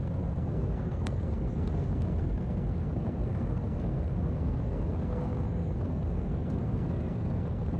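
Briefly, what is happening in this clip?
Jet engines of a Jetstar Airbus A320-family airliner at takeoff power, heard inside the cabin as a loud, steady, low noise with rushing air through the takeoff roll, liftoff and initial climb.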